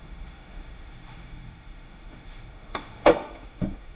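A pickup's hood being opened: a click, then a loud clunk about three seconds in as the latch lets go and the hood is lifted, and another click just before the end. The truck is a 2015 GMC Sierra 1500.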